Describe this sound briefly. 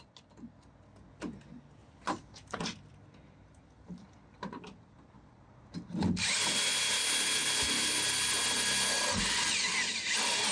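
DeWalt cordless drill boring a post hole through a metal door.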